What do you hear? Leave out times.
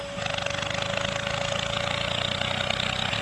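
Tractor engine running steadily with a constant high whine over it.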